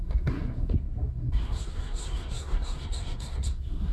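Felt-tip marker drawn across paper in a quick run of short strokes, about five a second, shading along a number line. A light knock on the table comes about a second in.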